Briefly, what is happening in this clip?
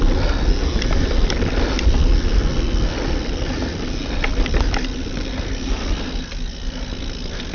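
Mountain bike riding over a dirt and gravel trail: tyre roll noise with a steady low rumble, and a few sharp knocks from bumps.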